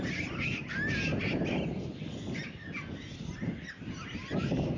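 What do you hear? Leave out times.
Japanese macaques calling.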